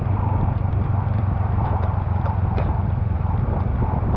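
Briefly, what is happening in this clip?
Honda Rebel 500's parallel-twin engine droning steadily at a constant cruising speed, under a wash of wind and wet-road noise. Scattered light ticks run through it.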